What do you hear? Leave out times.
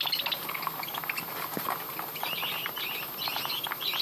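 A colony of budgerigars chattering and chirping, with many short overlapping calls.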